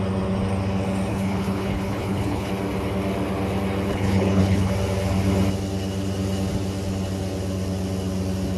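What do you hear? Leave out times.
Airboat engine and propeller running steadily at cruising speed, with a hiss over the engine note, which shifts slightly a few times.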